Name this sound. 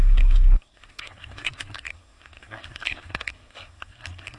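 underwater lure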